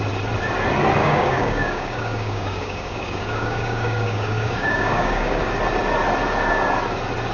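V8 engine of a 1964 Rambler American, fed by an Edelbrock carburetor, idling steadily, with its sound swelling slightly a couple of times.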